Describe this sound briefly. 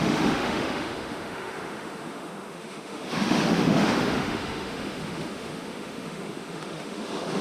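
Sea surf breaking on the beach, wave after wave.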